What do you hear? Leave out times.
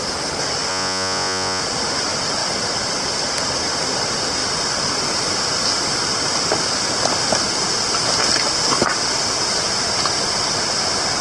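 Steady, high-pitched hiss of outdoor night ambience.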